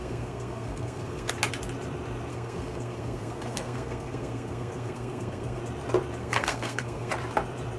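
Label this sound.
plastic packaging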